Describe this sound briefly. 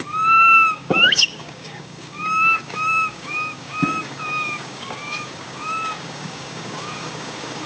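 Baby long-tailed macaque giving a run of short, high-pitched coos, each rising and falling, about a dozen in a row with a sharper rising squeal early on, the calls of a frightened baby seeking its mother.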